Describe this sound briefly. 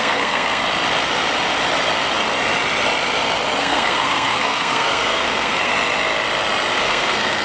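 Corded electric hand saw running steadily, its reciprocating blade cutting through a tree branch while being pushed hard into the wood.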